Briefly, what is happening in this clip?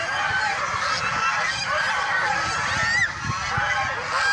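A crowded flock of domestic ducks and geese calling non-stop, many honks and quacks overlapping into one continuous din.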